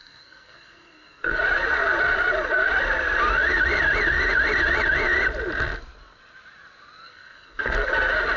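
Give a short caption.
Electric RC truck (Traxxas Summit) drivetrain whining as it drives, the motor and gear whine rising and falling in pitch with the throttle, heard from a camera mounted on the truck's own bumper.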